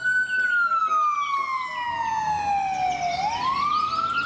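Ambulance siren wailing: one tone climbs, falls slowly over a few seconds, then climbs again.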